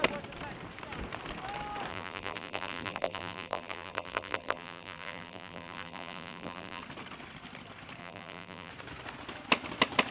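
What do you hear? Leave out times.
Paintball markers firing in rapid bursts of shots with short pauses between them.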